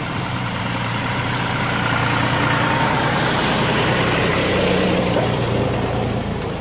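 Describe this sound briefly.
John Deere diesel tractor hauling a loaded trailer drives past close by.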